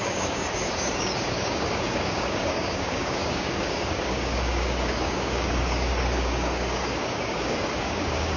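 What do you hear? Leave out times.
River water rushing steadily over rocks.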